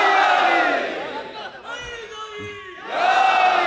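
Large crowd of men shouting a slogan together, twice: a loud swell of many voices at the start that fades after about a second and a half, and a second one about three seconds in.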